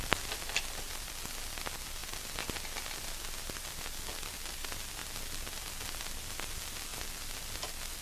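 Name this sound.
static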